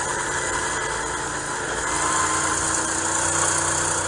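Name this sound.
race car engine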